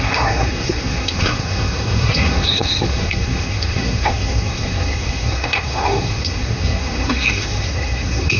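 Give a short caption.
Soybean kofta balls frying in hot oil in a metal kadhai, a steady sizzle, while a steel spoon scrapes and knocks against the pan in scattered sharp clicks.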